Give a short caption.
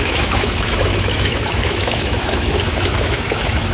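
Water splashing and trickling steadily from a small fountain jet in a backyard spa, over a low steady rumble.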